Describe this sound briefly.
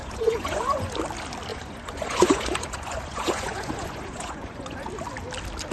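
Small waves lapping and splashing at the water's edge, with irregular light slaps and clicks.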